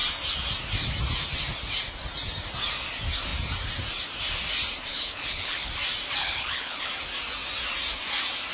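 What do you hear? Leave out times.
A huge flock of rose-ringed parakeets calling all at once: a dense, unbroken chorus of high-pitched squawks.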